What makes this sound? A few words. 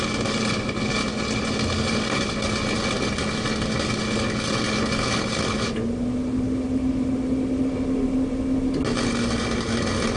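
arc welder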